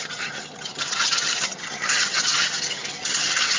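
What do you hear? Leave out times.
Paper burger wrappers crinkling and rustling in the hands while burgers are bitten, in several irregular bursts.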